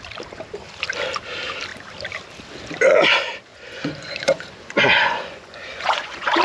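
Water sloshing and splashing as a heavy old anchor is hauled up out of a river's muddy bottom by someone wading in it, water streaming off it. Irregular bursts of splashing, the loudest about two and a half seconds in, with a sharp knock just under four and a half seconds in.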